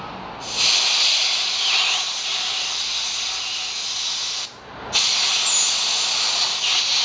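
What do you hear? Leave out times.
Compressed-air blow gun hissing in blasts, its long nozzle pushed under a scooter's handlebar grip so the air loosens the grip on the bar. There are four short blasts.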